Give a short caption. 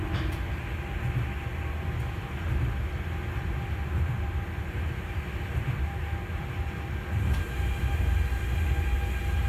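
Osaka Monorail 3000-series car running along its track, heard from inside the front of the car: a steady low rumble with faint constant whine tones from the drive.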